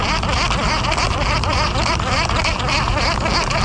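Dense, continuous chorus of small chattering animal calls from the marsh, with a higher buzz pulsing about four times a second over a steady low rumble.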